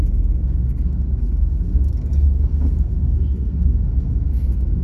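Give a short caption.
Steady low rumble of a bus's engine and running gear heard from inside the passenger cabin as it drives.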